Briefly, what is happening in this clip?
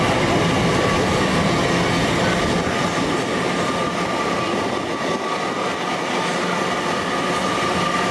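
LNER Azuma (Class 800) high-speed train passing through at speed.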